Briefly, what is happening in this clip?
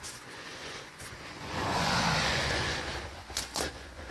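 Footsteps and rustling in dry leaf litter, with scattered small clicks and two sharp snaps just before the midpoint that are the loudest sounds.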